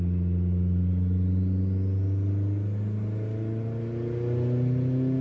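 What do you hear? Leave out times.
Honda Prelude's turbocharged H22 VTEC four-cylinder engine heard from inside the cabin while driving.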